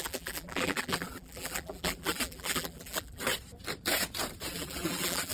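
Unpacking a nailed plywood shipping crate: irregular scraping, rustling and knocking of wood and packing material, with a steady run of sharp clicks.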